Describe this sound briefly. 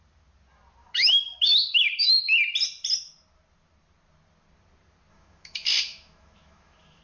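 Orange-headed thrush singing in separate bursts of rich, varied phrases with short pauses between them.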